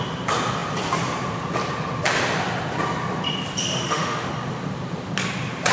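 Badminton rally: rackets hitting the shuttlecock, four sharp hits with the hardest overhead shot near the end, and short high squeaks of shoes on the court mat in between.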